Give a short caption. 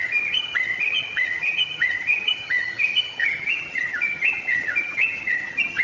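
Yellow-vented bulbul (trucuk) singing: short, quick phrases of chuckling notes repeated over and over.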